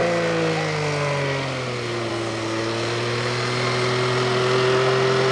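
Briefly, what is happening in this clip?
Engine and pusher propeller of a float-equipped motorised hang glider running at speed as it skims across water.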